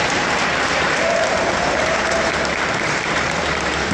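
Audience applauding steadily in a hall.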